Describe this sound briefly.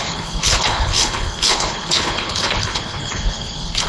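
Steel farm gate hardware being handled.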